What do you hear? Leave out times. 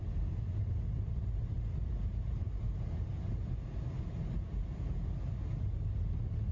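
Steady low rumble of a car driving on a snow-covered highway, heard from inside the cabin: road and engine noise.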